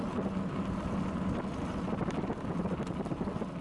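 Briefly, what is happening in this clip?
Wind buffeting the microphone of a bicycle-mounted action camera at around 20 to 27 km/h, over a steady rumble of tyres and small rattles from riding a bumpy dirt forest track.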